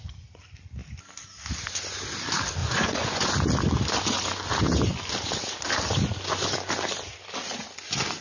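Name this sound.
footsteps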